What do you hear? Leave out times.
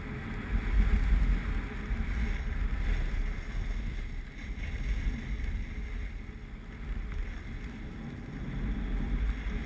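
Wind buffeting the microphone of a camera carried by a skier moving downhill, with the hiss of skis sliding and scraping over packed snow. The noise swells and eases unevenly as speed and turns change.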